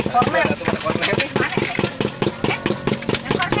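Spoon stirring a drink in a cup, a rapid, even tapping of about seven knocks a second, over a steady low hum.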